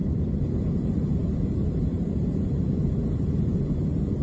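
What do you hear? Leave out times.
Jet airliner's engines and airflow heard from inside the cabin during the initial climb after takeoff: a loud, steady, low roar.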